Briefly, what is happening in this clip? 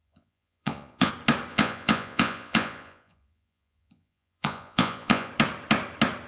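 Hammer tapping a chisel to chop down into a wooden box edge for a hinge socket.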